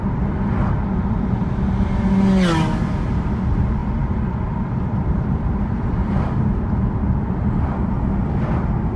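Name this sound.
car interior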